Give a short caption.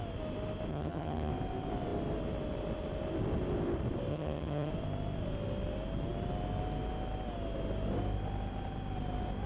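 Racing quadcopter's brushless motors (Cobra 2204 2300kv) spinning DAL 5040 three-blade props, a loud whine whose pitch rises and falls with throttle through the manoeuvres, over a steady hiss.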